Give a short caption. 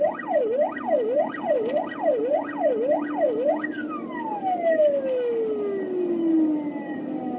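Engine and road noise inside a pursuing police car.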